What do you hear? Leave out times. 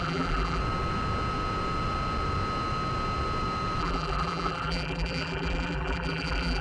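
Sunnysky 1240kv brushless motor and 8x6 propeller of a Mini Talon FPV plane in flight.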